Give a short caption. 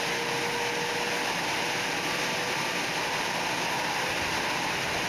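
Light rail train in motion heard from inside the car: a steady rushing rumble of wheels on track, with a faint whine that comes and goes.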